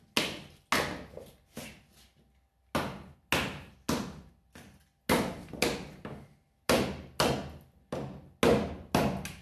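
Bushcraft knife chopping repeatedly into a dry branch resting on a wooden stump: about twenty sharp blade-on-wood strikes, roughly two a second, starting about half a second in.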